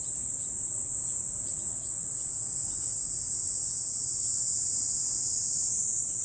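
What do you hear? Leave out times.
Dense insect chorus shrilling in a steady, high-pitched drone.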